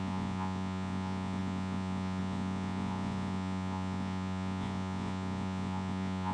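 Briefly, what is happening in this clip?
A steady low electrical hum, with a few faint small ticks at irregular moments.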